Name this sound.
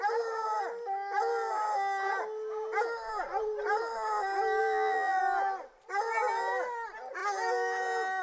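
hound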